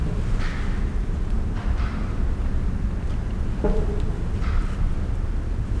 Punto Franco Nord, house, Trieste, Italy - metal stairs
walking the stairs on the ground floor of abandoned house number 25 in old harbor of Trieste, drops and winds through endless crevices